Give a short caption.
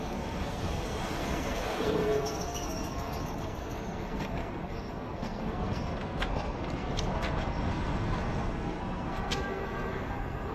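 Street traffic and wind noise heard while riding a bicycle, a steady rumbling wash of passing vehicles.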